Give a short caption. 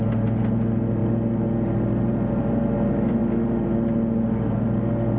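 Wright Intensity 36 stand-on mower running steadily while mowing, its engine holding an even pitch, with a few faint ticks now and then.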